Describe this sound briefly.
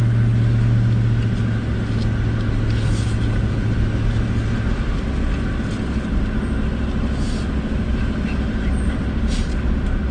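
A tow vehicle's engine and tyre noise heard from inside the cab as it drives along.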